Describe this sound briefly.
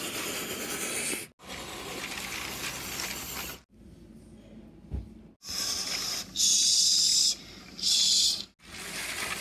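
Lego train on plastic track, heard in several short cut segments.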